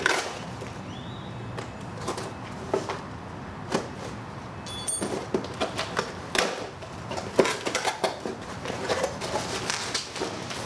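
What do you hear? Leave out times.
A small cardboard shipping box being opened by hand: packing tape picked at and torn, and the cardboard flaps rustling, crackling and scraping in an irregular run of small clicks.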